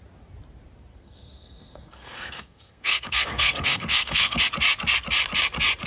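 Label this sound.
spray bottle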